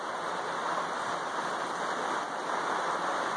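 Steady rushing noise, even and unbroken, with no distinct knocks or tones.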